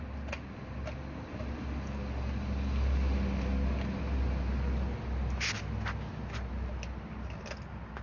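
A dog chewing a frozen raw tilapia: scattered sharp crunches and cracks, the strongest about five and a half seconds in, over a low rumble that swells in the middle.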